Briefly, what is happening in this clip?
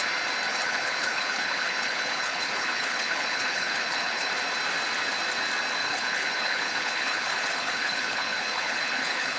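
HO scale model freight cars rolling along the track: a steady rolling rattle with fine rapid clicking and a steady high tone.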